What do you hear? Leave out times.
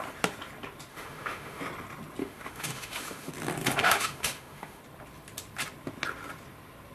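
A plastic spoon clicking and scraping against a plastic bento tray as food is scooped.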